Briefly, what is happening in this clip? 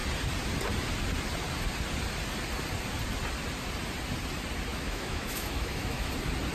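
Heavy rain and strong gusting wind of a severe thunderstorm, the winds believed to be a downburst.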